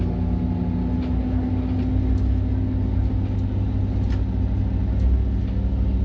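Airport shuttle bus running across the apron, heard from inside the cabin: a steady engine hum and low rumble with a few faint rattles, swelling slightly near the end.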